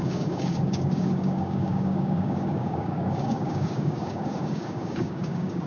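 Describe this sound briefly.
Car engine and road noise heard from inside the cabin while driving: a steady low rumble with no other distinct events.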